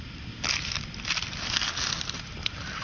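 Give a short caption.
Open wood fire burning.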